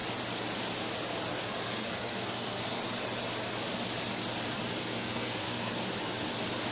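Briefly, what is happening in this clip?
Laser cladding equipment running: a steady hiss over a low hum that does not change.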